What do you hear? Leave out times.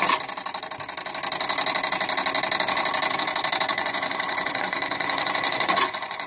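Spring-wound clockwork of a Peerless fire alarm call box and a Bliss Gamewell punch register running while the box sends its code 424, a steady mechanical whir of gears.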